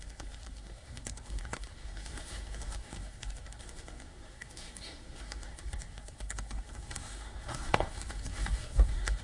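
Typing on a computer keyboard: a loose run of soft key clicks, with two louder knocks near the end.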